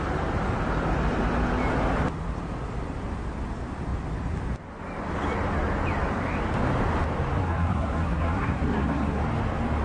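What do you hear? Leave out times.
Steady outdoor background noise of distant road traffic, heaviest in the low end. It changes level abruptly a few times where the recording is spliced.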